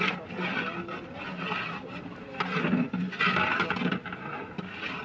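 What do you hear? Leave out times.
A long metal ladle scrapes and stirs a thick semolina halwa mixture against the bottom and sides of a large aluminium pot, in repeated uneven strokes.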